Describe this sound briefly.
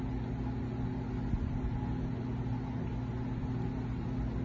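A steady low hum made of several even tones, like a running machine or electrical hum.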